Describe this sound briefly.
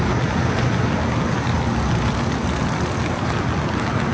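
Steady traffic noise on a wet city street: a low rumble of passing vehicles with a faint hiss, under light rain.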